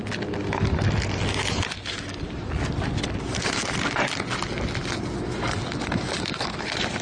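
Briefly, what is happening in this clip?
Crinkling and crackling of plastic wrapping being torn and peeled off a DVD box set, with scattered clicks from handling the case.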